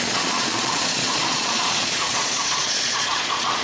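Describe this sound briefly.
N-gauge model trains running on the layout's track: a steady rushing rumble of wheels on rail.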